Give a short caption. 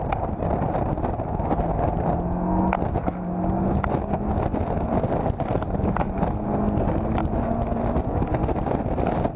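Open-top Honda sports car's engine driven hard through an autocross course from inside the cockpit. It revs up and falls back several times as the driver accelerates, shifts and brakes between cones, over a steady low rumble of wind and road noise with frequent sharp clicks and knocks.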